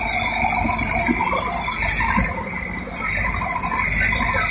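Shantui SE90-9 excavator running as it works a load of soil over a truck and swings back: diesel engine running under a steady high whine, with loose clattering.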